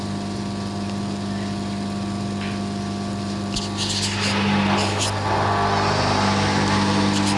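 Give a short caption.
Hoover Dynamic washing machine drum motor starting up for the spin.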